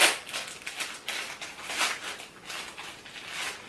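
Plastic packaging of a box of individually wrapped pads crinkling and rustling as it is handled. The sharpest crinkle comes about a quarter second in, followed by softer, intermittent rustles.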